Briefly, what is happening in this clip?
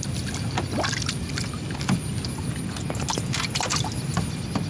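Small boat rocking on the river, water sloshing against the hull under a steady low rumble, with several sharp knocks and taps on the boat.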